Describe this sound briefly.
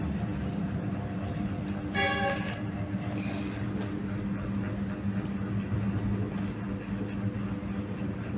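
A steady low mechanical hum runs throughout.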